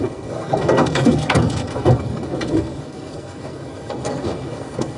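A dove cooing over a steady low background, with a cluster of sharp clicks and knocks about half a second in and a few more near the end.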